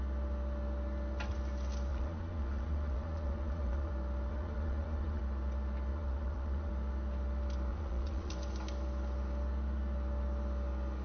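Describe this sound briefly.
Cat 306 mini excavator's diesel engine running steadily, heard from inside the cab, while wood and brush crack and splinter several times as the bucket works through them.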